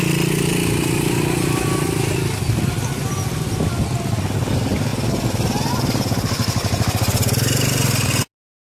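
Carriages of the Krakatau Express passenger train clattering and scraping over the rails as they pull away, mixed with a motorcycle engine running close by, which pulses faster and louder toward the end. The sound cuts off suddenly near the end.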